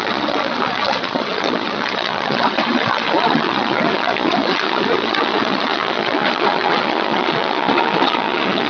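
Water trickling and splashing, scattered with many small irregular clicks, slowly growing louder.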